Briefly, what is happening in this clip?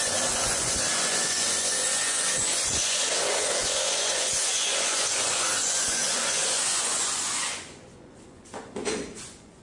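Corded electric drill boring a hole through a tubular metal door jamb. It makes a shorter, lighter run.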